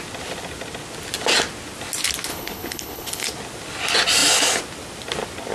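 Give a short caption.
Handling of a foam takeout clamshell and a drink cup: scattered clicks and knocks with short scraping rustles.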